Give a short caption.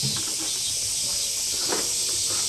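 Steady, high-pitched insect drone, like summer cicadas in the trees, with a few faint footsteps or knocks scattered through it.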